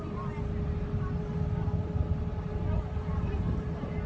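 School bus driving, heard from inside the cabin: a steady low engine and road rumble with a thin steady whine above it.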